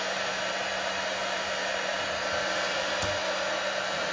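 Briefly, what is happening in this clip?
Hand-held hair dryer blowing steadily with an even motor hum, drying a wet dog's coat.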